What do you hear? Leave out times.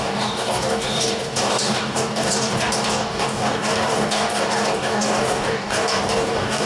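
Water running steadily from a kitchen tap into a stainless-steel sink.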